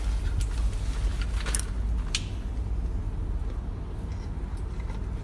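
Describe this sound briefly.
Scattered light clicks and small metallic rattles from an LED grow light board, its hanging wires, ring hooks and power cables being handled.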